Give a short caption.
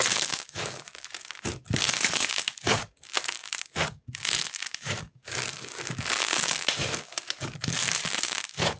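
Hands squeezing and pressing a bingsu bead slime, its tiny plastic beads crunching and crackling.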